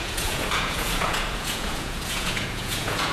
Sound effects > Human sounds and actions
Male footsteps walking in flip-flops on a tiled floor, then coming to a halt. Echoey ambience. The Zoom H2essential recorder was used to record this sound.